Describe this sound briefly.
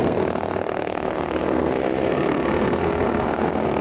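Several classic racing motorcycle engines at high revs, their pitch repeatedly rising and falling as the bikes accelerate, change gear and pass by, with more than one engine heard at once.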